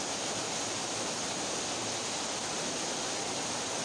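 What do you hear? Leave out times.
Steady, loud rush of a rain-swollen waterfall pouring onto rocks and into a rocky stream below, heard up close.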